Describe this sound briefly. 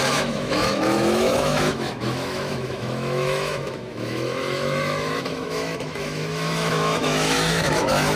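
Pickup truck engine revving again and again, its pitch climbing and falling several times.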